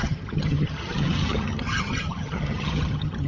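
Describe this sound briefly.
Wind buffeting the microphone over small waves slapping against a boat's hull, a continuous uneven rumble.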